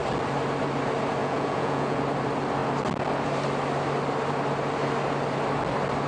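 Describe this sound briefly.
Suzuki Every kei van with Auto Gear Shift cruising at a steady speed, heard from inside the rear cargo area. The engine and drivetrain give a steady hum at constant pitch, with no gear change, over the hiss of tyres on a wet road.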